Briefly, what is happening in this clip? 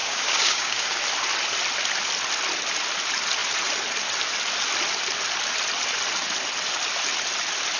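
A creek running over stones: a steady rush of flowing water, with a few faint clicks scattered through it.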